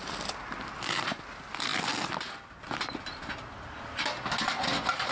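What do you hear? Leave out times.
Irregular knocks, scuffs and rustling of camping gear being handled and set down on dry grass and gravel.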